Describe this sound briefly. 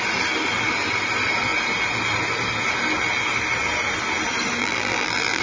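Handheld butane-canister torch flame hissing steadily as it heats a copper tube joint on a refrigerator compressor for brazing.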